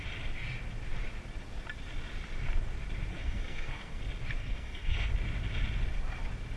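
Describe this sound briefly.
Wind buffeting a GoPro action camera's microphone: a steady low rumble.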